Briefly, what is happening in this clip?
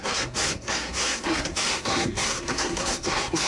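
A block of ice is scraped back and forth over the fixed blade of a wooden hand ice shaver, shaving ice for a gola.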